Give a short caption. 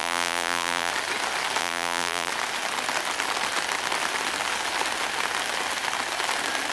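Rain falling steadily onto floodwater standing in a street: an even, unbroken hiss of drops hitting the water's surface.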